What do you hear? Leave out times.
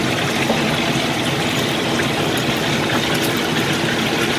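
Mackerel steaks frying in oil in a pan, giving a steady sizzle.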